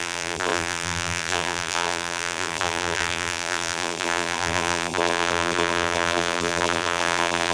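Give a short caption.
Light clicks and taps of small metal parts as a motorcycle front brake master cylinder is taken apart and its piston and spring are worked out.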